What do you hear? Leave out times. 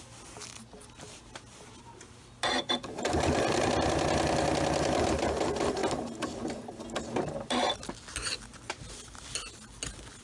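Janome Memory Craft 9450 sewing machine stitching through a quilt with its walking foot fitted. It stitches in two runs of rapid, steady needle strokes.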